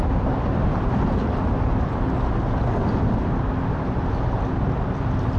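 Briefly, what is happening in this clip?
Steady wind noise buffeting the microphone, heaviest in the low end, with moving water around a kayak; no distinct events.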